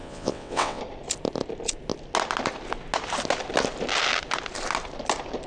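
Fireworks crackling and popping: many sharp, irregular cracks, with a short hiss about three and a half seconds in.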